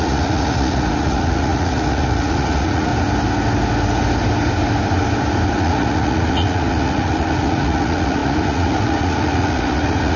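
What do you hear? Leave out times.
Hitachi hydraulic excavator's diesel engine running steadily, with a dump truck's engine running alongside.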